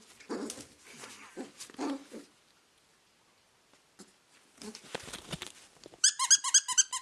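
A puppy making short rough play growls, then from about six seconds in a squeaky toy squeaked rapidly over and over, several squeaks a second.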